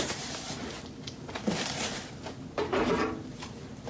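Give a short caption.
Handling noise from a cardboard shipping box being moved about.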